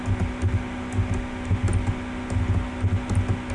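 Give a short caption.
Typing on a computer keyboard.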